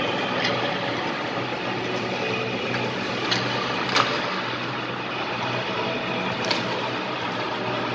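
Indoor ice hockey rink ambience: a steady mechanical hum and hiss, with four sharp clacks of hockey sticks and pucks on the ice, the loudest a little before halfway.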